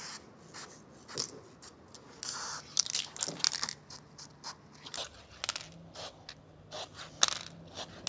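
Spray paint can with a needle cap hissing in many short, irregular bursts while thin lines are sprayed close to a wall, with a slightly longer spray about two and a half seconds in.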